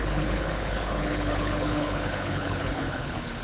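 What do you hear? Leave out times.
JCB backhoe loader's diesel engine running as the machine drives past, its pitch rising and falling with the throttle.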